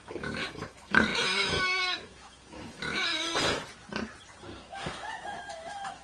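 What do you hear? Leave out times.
Pigs in a pen calling.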